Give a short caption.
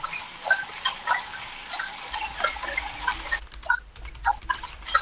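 Small servo-driven biped robot walking.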